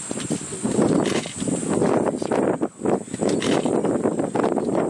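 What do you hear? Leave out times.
An African elephant browsing in acacia bushes. Branches and leaves crackle and rustle in quick irregular strokes as its trunk pulls them.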